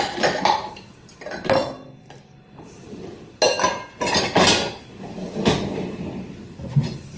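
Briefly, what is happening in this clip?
Dishes and silverware clinking and clattering as they are handled and set down at the kitchen sink.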